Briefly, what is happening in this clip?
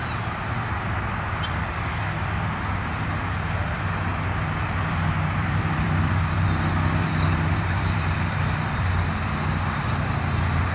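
Twin General Electric CF6 turbofans of an Airbus A300-600ST Beluga running on the runway at a distance.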